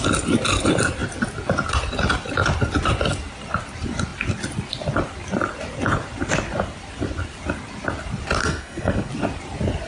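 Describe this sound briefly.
A blue heeler puppy gnawing on a hard deer antler: teeth scraping on the antler, with many irregular sharp clicks and cracks.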